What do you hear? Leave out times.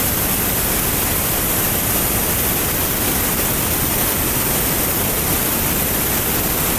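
Tenya CUT50 air plasma cutter cutting through aluminium plate: a steady hiss of the plasma arc and air jet.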